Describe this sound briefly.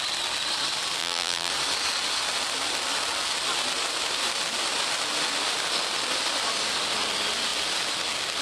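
Conic fountain firework burning with a loud, steady hiss of spraying sparks.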